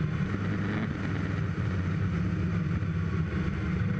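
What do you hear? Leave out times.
Westfield's 5-litre V8 engine heard onboard at speed, its note rising and falling as it is driven hard and shifts gear, with wind and road noise.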